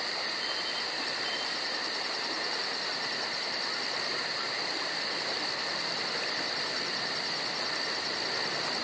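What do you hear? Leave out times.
Steady chorus of insects: continuous high buzzing tones with a fast, regular pulsing trill above them.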